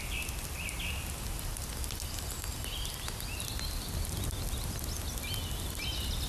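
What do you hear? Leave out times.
Small campfire crackling with scattered sharp pops, over songbirds singing short varied phrases throughout and a steady low rumble.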